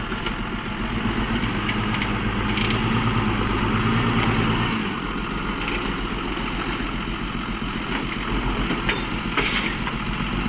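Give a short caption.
Engine of an old, heavily loaded firewood truck running with a wavering pitch as it works along.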